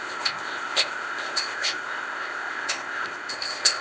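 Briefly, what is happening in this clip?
Bangles clinking in a few short, faint clicks as the wearer moves her arms.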